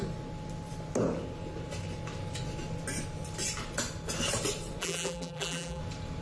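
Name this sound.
cutlery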